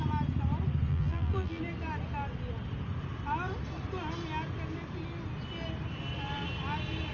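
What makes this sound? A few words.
traffic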